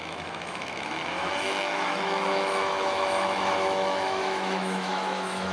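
Radio-controlled model plane's engine run up to full power for its takeoff roll across grass, its pitch rising about a second in and then holding steady and loud as the plane lifts off.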